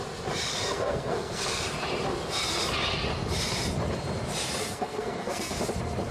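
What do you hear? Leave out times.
W-class steam locomotive W934 working past at close range.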